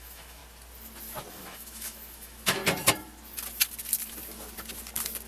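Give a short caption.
Handling noises of a plastic filament spool being put into an oven: scattered clicks and knocks.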